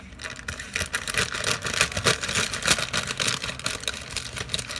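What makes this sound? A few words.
plastic bag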